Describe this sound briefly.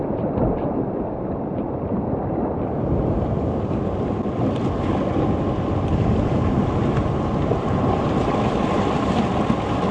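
Sea waves washing steadily against the shore, with wind noise on the microphone.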